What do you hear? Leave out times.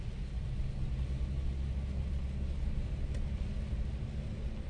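A car driving on a rain-soaked highway, heard from inside the cabin: a steady low drone of engine and road noise, with a hiss of tyres on the wet road that swells and fades.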